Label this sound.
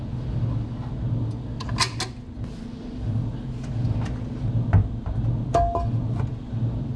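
stone slabs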